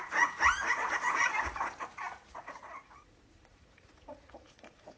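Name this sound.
puppy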